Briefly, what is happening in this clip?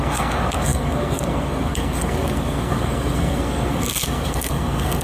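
Raw sugarcane stalk being bitten, torn and chewed.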